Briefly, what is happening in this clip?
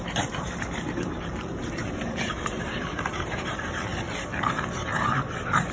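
French bulldogs wrestling in play, with dog breathing and short vocal noises scattered through.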